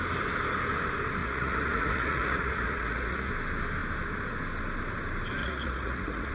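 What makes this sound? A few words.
truck engine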